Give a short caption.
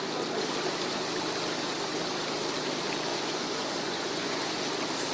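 Water of a spring running steadily, an even rushing that does not change.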